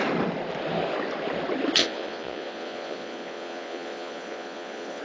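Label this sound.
river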